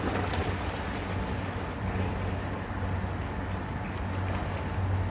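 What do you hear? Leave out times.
Wind buffeting the microphone in a steady low rumble.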